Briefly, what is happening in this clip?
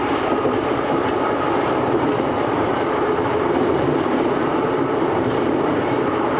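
Takamatsu-Kotohira Electric Railroad's retro electric train (1000-type and 5000-type railcars) running along the line, heard from the cab. A steady whine rises slowly in pitch over continuous wheel-on-rail noise.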